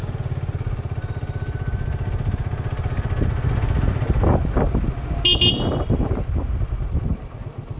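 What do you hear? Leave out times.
Suzuki Gixxer 155's single-cylinder four-stroke engine and exhaust under way, the throttle rolled off and back on a few times.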